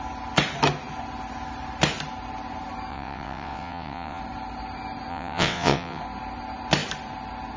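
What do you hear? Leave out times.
Benchtop terminal crimping machine humming steadily while its press cycles, crimping contacts onto flat flexible cable.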